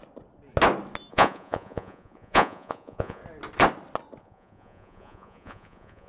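AR-style .223 rifle firing semi-automatic: five loud shots spaced about a second apart, with fainter cracks between them. The firing stops a little after three and a half seconds in.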